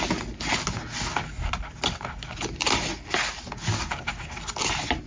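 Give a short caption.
Pages of a softcover album photo book being turned one after another by hand: a string of quiet paper rustles, flicks and slides.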